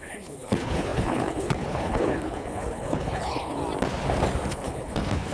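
Aerial firework shells bursting overhead: a series of sharp bangs, one about half a second in and more coming faster toward the end, with crowd voices underneath.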